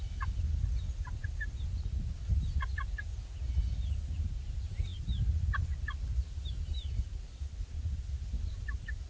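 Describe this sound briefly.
Young meat chickens peeping and chirping in many short, scattered calls over a low rumble.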